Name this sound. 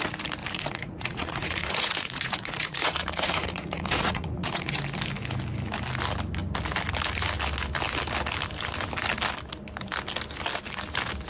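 plastic packaging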